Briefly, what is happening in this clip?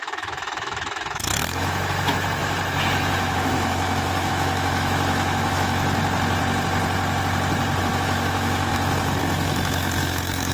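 Tractor diesel engines running steadily at idle.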